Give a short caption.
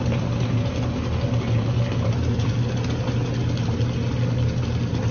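Bathtub faucet running into a filling tub: a steady rush of water pouring into the bathwater, with a low hum beneath it.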